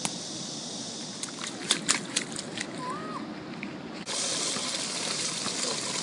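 A few sharp splashes and slaps in a shallow muddy puddle on grass. About three and a half seconds in this gives way suddenly to a steady hiss of water running from a granite fountain spout, which cuts off shortly before the end.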